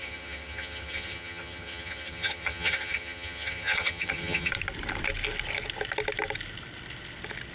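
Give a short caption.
Steady faint crackling hiss of deep water heard through a GoPro's waterproof housing, with scattered small clicks.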